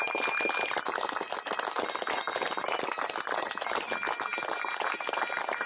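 A crowd of students clapping without a break, dense, overlapping applause.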